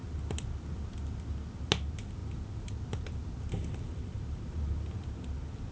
The stove in the fishing hut, White Sea, Russia - The stove in the fishing hut
The stove in the fishing hut.
Звук печи в рыбацкой избе, на улице шторм.